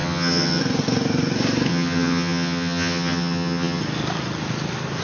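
A motor engine running steadily, a low rumble, with a faint thin high tone held for about four seconds over it.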